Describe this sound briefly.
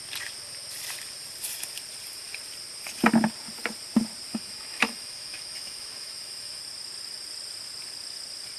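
Insects chirring steadily in a high, even drone.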